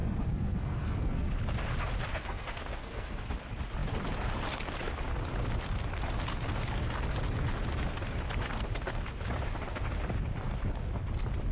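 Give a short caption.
Wind buffeting the microphone of a mountain bike rider's camera on a fast downhill run, over a steady rumble of tyres on rough ground. Many sharp knocks and rattles come from the bike clattering over the terrain.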